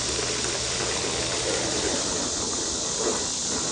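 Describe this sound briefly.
Walk-behind broadcast spreader rolling over grass, its spinner flinging granules in a steady hissing rush.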